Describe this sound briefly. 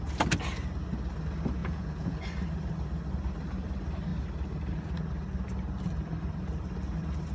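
Small fishing boat's engine running steadily at trolling speed.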